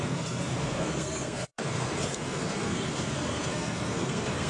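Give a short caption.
Steady, loud rumbling background noise with no distinct events.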